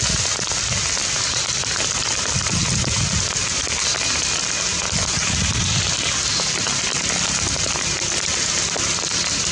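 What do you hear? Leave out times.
Steady rain falling, with many separate drops heard as sharp ticks, and a few low rumbles.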